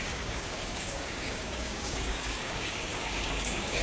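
Steady rain falling onto a flooded street, drops splashing into the standing water.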